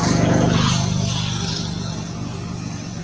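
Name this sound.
vehicle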